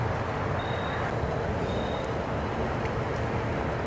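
Steady low background rumble with two faint, short high beeps about a second apart.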